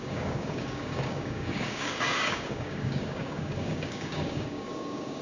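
Industrial textile vacuum cleaner running steadily, its suction tube drawing in loose textile fibre fluff, with a louder rushing hiss about one and a half to two and a half seconds in.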